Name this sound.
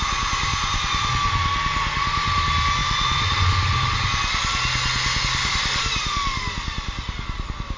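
motor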